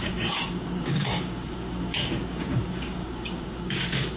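Knife and fork clicking and scraping on a plate while cutting through toast topped with scrambled eggs: a handful of short, separate clicks, the loudest about a second in.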